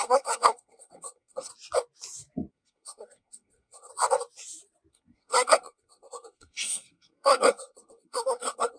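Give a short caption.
Fountain pen nib writing cursive on Maruman Mnemosyne notebook paper: short, irregular scratching strokes in quick clusters with brief gaps between words.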